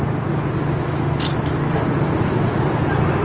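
Steady low hum of street traffic, with a single short click about one and a half seconds in.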